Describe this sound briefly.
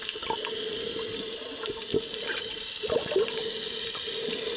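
Water churning and bubbling around a submerged camera, with irregular splashes and knocks and a steady humming tone underneath.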